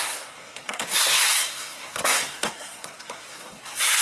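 Small Torx screwdriver turning the screws of a metal airsoft gearbox shell: a couple of sharp clicks, with soft hissing rushes in between.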